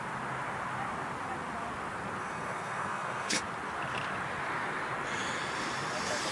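A single sharp, loud crack about halfway through, over steady outdoor background noise, followed near the end by a faint high rustle.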